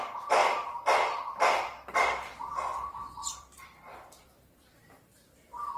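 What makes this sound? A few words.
knife chopping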